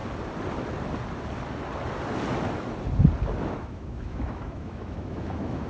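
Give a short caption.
Small waves breaking and washing up a sandy beach.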